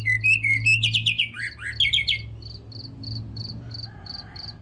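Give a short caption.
Orange-headed thrush singing.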